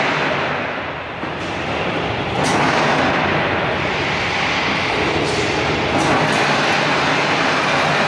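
An automatic rebar sawing and threading line running: a loud, steady machine noise with a low hum underneath, growing louder about two seconds in.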